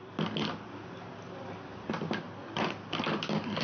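Plastic cosmetic tubes knocking and clattering on a tabletop as a gloved hand picks through them, one knock about half a second in and a run of knocks from about two seconds on.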